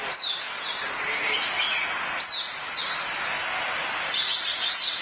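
Red-whiskered bulbul singing: short, sharp, high notes that fall in pitch, often in pairs, repeated every second or two over a steady hiss of background noise.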